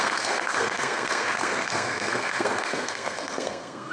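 An audience applauding with many hands, the clapping thinning out and dying away near the end.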